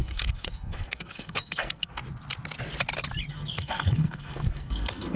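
Irregular clicks, knocks and scrapes of the thermostat housing being wiggled back into place on a diesel V6 engine, with a few heavier low thumps.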